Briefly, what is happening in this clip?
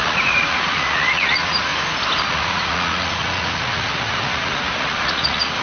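Outdoor ambience: small birds chirping on and off, with two short rapid trills, over the steady low hum of distant road traffic.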